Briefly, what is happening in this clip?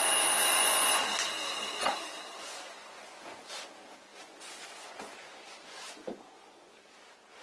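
Vintage Karger lathe run by a frequency drive (VFD): a click.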